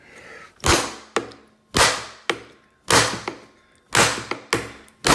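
Wooden mallet hammering a giant lobster claw's shell on a plastic cutting board to crack it open: a series of sharp blows, the heavier ones about a second apart, some followed by a lighter tap.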